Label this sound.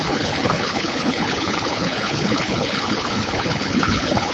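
water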